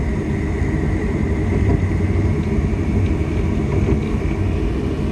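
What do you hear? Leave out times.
Light-rail tram running along its track, heard from inside the car: a steady low rumble.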